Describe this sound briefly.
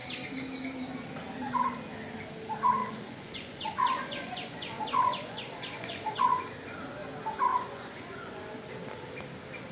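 Night insect chorus: a steady high-pitched trill runs throughout, broken by several bursts of rapid pulsing from another insect.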